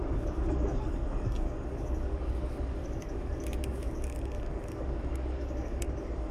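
Steady low rumble of a passenger train running, heard from inside the car. Faint high squeaks repeat throughout, with a cluster of sharp clicks about three to four seconds in and another near the end.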